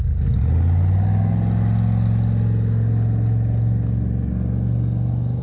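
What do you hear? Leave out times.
Vintage Ford F-100 race truck's engine running at low speed.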